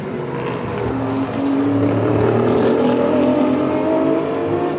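Race car engine accelerating on track, its pitch climbing as it grows louder about one and a half seconds in, then easing away near the end.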